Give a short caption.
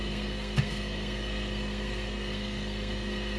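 Steady electrical hum made of several fixed tones.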